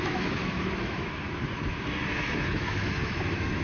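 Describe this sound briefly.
Steady roadside traffic noise.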